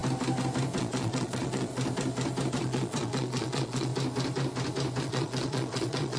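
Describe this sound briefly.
CNY computerised embroidery machine stitching at speed, a fast even run of needle strokes over a steady motor hum.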